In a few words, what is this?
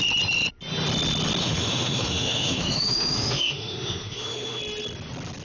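drain water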